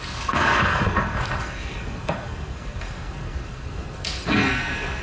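Handling noises as wet paint protection film is pulled and stretched by hand over a steel bumper: a sharp knock about half a second in, then a few fainter ticks and a short rustle near the end.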